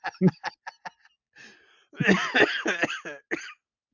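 A man laughing in quick short bursts, then a louder burst of laughter about two seconds in.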